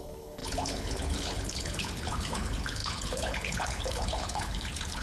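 Water trickling and dripping, with many small, quick plinks over a low steady rumble.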